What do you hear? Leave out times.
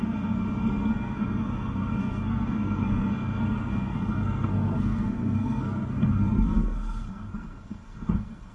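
Sailing yacht's inboard diesel engine running steadily as the boat motors away from the quay.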